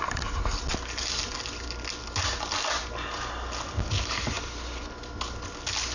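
Foil trading-card pack wrappers crinkling as gloved hands handle them, in a few short crackles, over a steady low hum.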